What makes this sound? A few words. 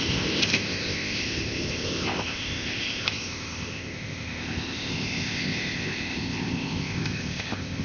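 freight train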